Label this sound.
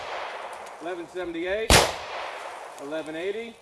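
pistol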